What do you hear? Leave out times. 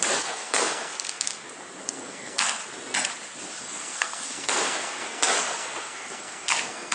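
Aerial fireworks bursting overhead: a run of about a dozen sharp, irregularly spaced bangs over a continuous noisy background.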